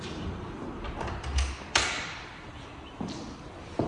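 A few faint, short taps and clicks over a quiet room hiss, the clearest about two seconds in.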